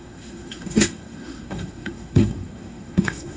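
Thin plastic sheet being handled and rustled on a table: a few short crinkles and clicks, with a soft knock about two seconds in that is the loudest sound.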